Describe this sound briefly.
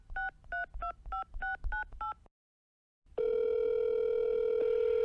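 Telephone keypad touch-tones.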